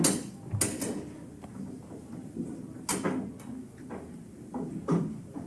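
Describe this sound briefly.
Pool balls clicking and clacking against one another in irregular knocks as they are gathered into the rack for the next game.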